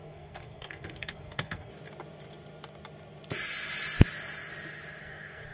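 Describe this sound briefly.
Scattered small clicks and knocks.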